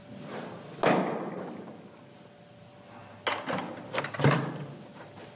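A pitched baseball popping sharply into a catcher's mitt about half a second in, the loudest sound, with a short echo off the walls of an indoor cage. A few softer knocks and thumps follow a couple of seconds later.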